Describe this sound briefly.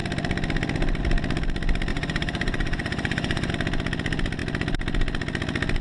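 Single-cylinder diesel engine of a two-wheel walking tractor running hard under load, a fast steady chugging as it hauls a loaded trailer through deep mud.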